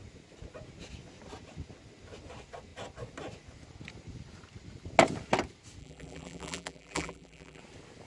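Hands disconnecting a fuel hose from a diesel fuel filter housing in an engine bay: faint rubbing and handling noise with a few sharp clicks, the loudest two close together about five and a half seconds in.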